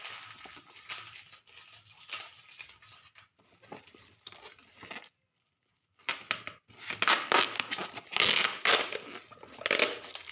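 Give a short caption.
Black bubble-wrap packaging and clear plastic tape crinkling and rustling as the parcel is handled, with tape being pulled and torn off in irregular bursts broken by short pauses.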